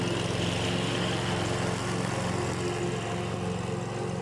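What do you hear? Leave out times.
Stiga riding lawn tractor's engine running at a steady speed as it drives across the grass.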